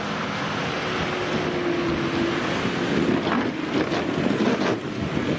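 Off-road 4x4's engine running hard under load as it climbs through mud, getting louder and rougher about two and a half seconds in as it passes close by, with the tyres churning the mud.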